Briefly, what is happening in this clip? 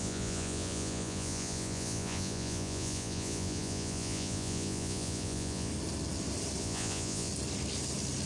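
Water from a hose spraying and splashing over a concrete roof slab as it is rinsed, over a steady rumble and a low hum.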